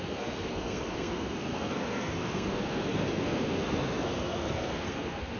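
Steady rush of sea surf breaking on a sandy beach, swelling slightly around the middle.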